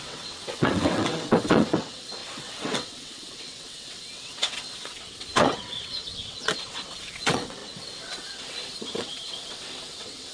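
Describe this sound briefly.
A heavy kitchen knife chopping a raw lamb joint on a wooden board.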